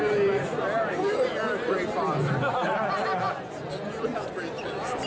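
Crowd chatter: many people talking at once, with overlapping voices and no single clear speaker.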